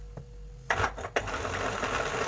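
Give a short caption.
Embroidery sewing machine stitching a patch onto fabric, run in stretches.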